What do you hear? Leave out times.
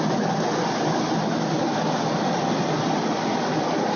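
Several restoration air movers (floor blowers) running together in a steady drone, drying out the flood-damaged rooms.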